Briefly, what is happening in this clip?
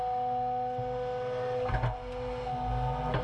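John Deere 200 hydraulic excavator running under load, its engine and hydraulics giving a steady whine.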